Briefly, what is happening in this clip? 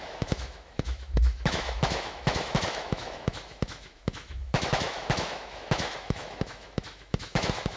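A 512-shot, 20 mm Lesli 'Dezemberfest' compound firework cake firing.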